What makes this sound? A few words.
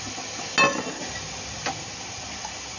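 frying pan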